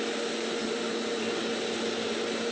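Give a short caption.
Steady hum of commercial kitchen equipment with a constant hiss over it, unchanging throughout.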